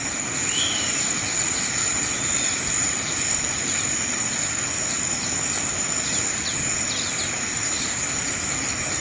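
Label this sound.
lapwing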